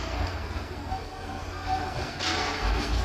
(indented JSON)
{
  "title": "Egyptian Clashes",
  "date": "2011-01-28 13:07:00",
  "description": "After the friday 28 muslim prayer people started to protest against the 30 years regime. Here the clashes between people and police.",
  "latitude": "31.19",
  "longitude": "29.90",
  "altitude": "15",
  "timezone": "Africa/Cairo"
}